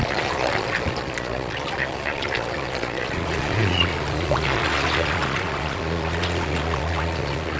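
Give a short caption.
Mallard ducks quacking.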